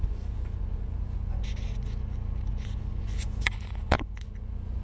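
Steady low motor hum throughout, with rustling and scraping from a GoPro being handled and set in place. Two sharp clicks come about three and a half and four seconds in.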